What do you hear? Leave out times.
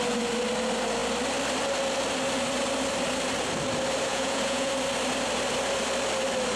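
Tractor-drawn oscillating fan sprayer at work: a steady loud rush of its fans blowing spray, over the tractor's engine drone.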